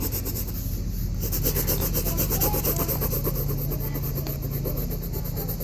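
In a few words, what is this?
pencil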